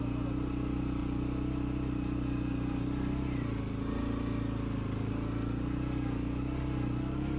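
ATV engine running at a steady speed under way, with a brief dip in pitch about three and a half seconds in.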